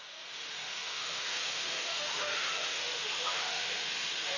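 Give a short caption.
Steam hissing steadily from LNER A4 Pacific 60019 'Bittern', a loud even rush of escaping steam.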